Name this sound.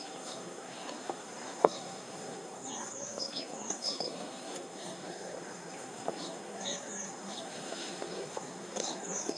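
rooster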